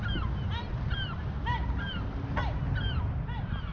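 Several birds calling in a quick series of short, repeated calls, about three a second, some overlapping. These are the calls of birds flying around a drone hovering overhead and harassing it.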